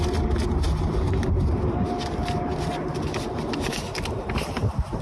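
Brown paper sample bag crinkling and rustling in gloved hands as it is folded shut, in a run of short irregular crackles. Wind rumbles on the microphone underneath.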